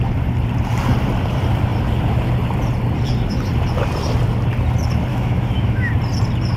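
Seaside ambience: a steady low hum under a wash of noise, with faint, short, high-pitched seabird calls several times, more of them in the second half.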